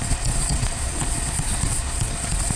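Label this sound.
stylus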